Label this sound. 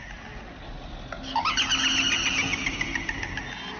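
truck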